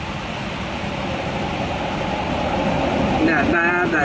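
Steady background rush of road traffic that slowly grows louder, as of a vehicle approaching; a man starts speaking near the end.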